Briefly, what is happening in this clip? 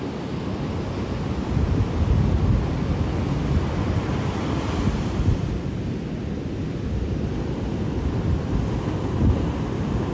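Ocean surf breaking and washing up on a sand beach, with wind rumbling on the microphone.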